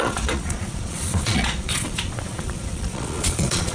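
A few faint taps and light knocks as handmade cardboard action figures are handled and set down on a desk, with a small cluster of taps near the end.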